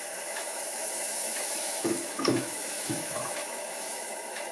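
Waffle batter sizzling on the hot plates of an electric heart-waffle iron, a steady hiss. A few soft knocks of the ladle against the iron come about two to three seconds in.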